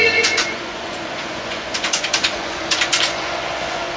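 Computer keyboard being typed on: light clicks in short irregular runs with pauses between them.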